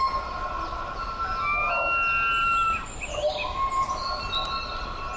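Birds whistling long, steady notes at several pitches, overlapping, over a faint outdoor hiss.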